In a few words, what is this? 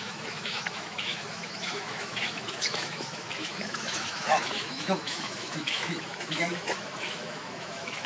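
ambience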